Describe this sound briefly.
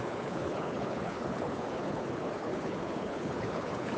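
Mountain river water flowing, a steady, unbroken rush of water.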